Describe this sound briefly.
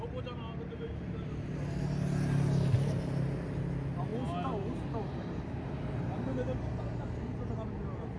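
City road traffic: cars passing on a wide street.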